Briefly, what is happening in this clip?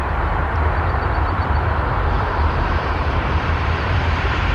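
Wind blowing across the microphone: a steady rushing noise with a low rumble underneath.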